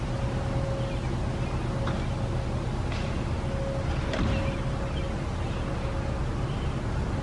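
Outdoor background noise with a steady low hum and a faint on-and-off higher tone, the siren speakers themselves silent. A single short, sharp thump about four and a half seconds in.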